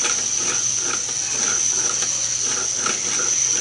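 Small plastic K'Nex motor running with a steady high whine, turning a taped rod and paper roller, with a regular plastic click about twice a second from the turning gear train.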